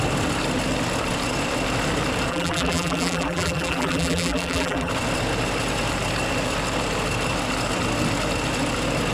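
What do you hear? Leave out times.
Engine-driven harvest machinery running steadily under load, with a constant high whine over the engine.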